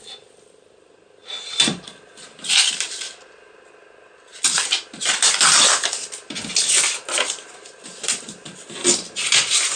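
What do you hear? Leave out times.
Paper being torn by hand against a metal deckle-edge ruler, in a series of rips and rustles.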